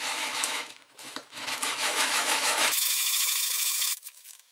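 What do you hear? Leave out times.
A baked salt dough pendant being sanded by hand on a sheet of sandpaper.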